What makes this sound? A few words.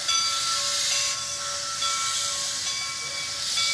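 steam locomotive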